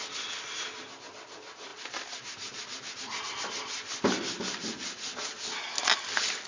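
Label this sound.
rag rubbing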